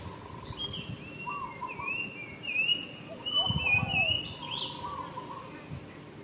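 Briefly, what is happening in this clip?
Birds calling.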